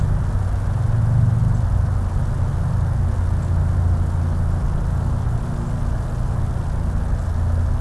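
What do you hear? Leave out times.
A steady low mechanical rumble of a running engine or motor, with a faint hum held through it.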